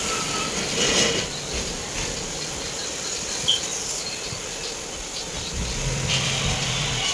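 Steady background hum and hiss with no speech, with one short high chirp about halfway through and a low hum swelling near the end.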